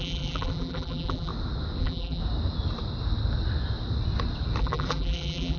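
Summer woodland ambience: a steady, high-pitched insect drone with a few bird chirps and calls, and a quick run of sharp bird chips about three and a half to four and a half seconds in.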